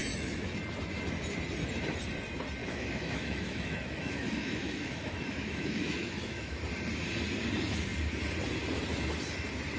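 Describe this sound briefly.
Freight train cars (covered hoppers, boxcars and tank cars) rolling past: steady clatter of steel wheels on the rails, with a thin high wheel squeal over it and an occasional sharp clank.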